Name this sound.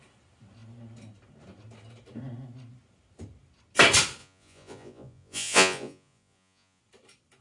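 stapler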